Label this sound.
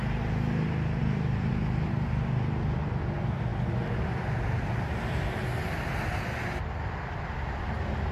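background noise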